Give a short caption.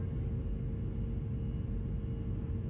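Boeing 737-300's CFM56-3 turbofan engines running at climb power, heard inside the cabin over the wing. A steady loud drone of engine noise and airflow rush, with a constant humming tone on top.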